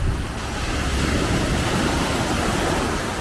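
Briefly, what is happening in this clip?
Small sea waves washing up on a pebble and rock shore.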